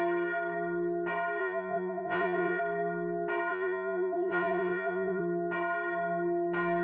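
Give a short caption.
The large bell (bell 1, tuned f') of a church tower, swinging and ringing alone.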